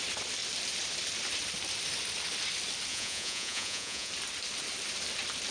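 Heavy rain mixed with hail pouring down in a steady hiss, with scattered sharp ticks of hailstones striking.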